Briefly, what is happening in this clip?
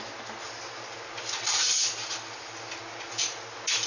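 Metal Celestron telescope tripod legs clinking and rattling as the wing bolts are loosened and the legs are slid out.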